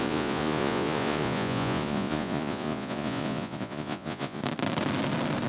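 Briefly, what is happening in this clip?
Fireworks display.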